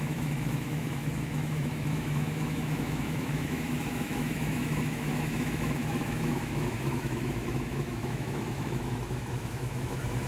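Classic muscle cars, led by a Ford Falcon XW GT, idling and creeping past in a slow queue: a steady, low engine burble with no revving.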